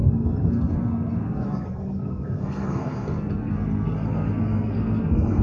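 An engine running steadily, a low hum with rumble underneath, growing slightly louder.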